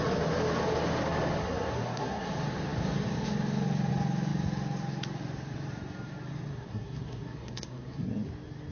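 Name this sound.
rumble, pry tool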